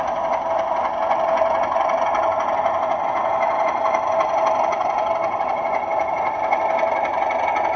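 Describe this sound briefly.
Bachmann model Class 37 diesel locomotive running past with its freight train, making a steady droning hum.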